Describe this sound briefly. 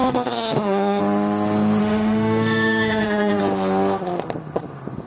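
Honda Prelude's H22 four-cylinder VTEC engine revving hard as the car accelerates away.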